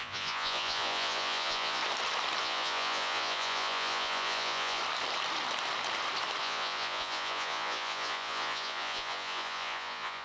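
Large audience applauding: the clapping starts suddenly just under half a second in, holds steady, and dies away near the end.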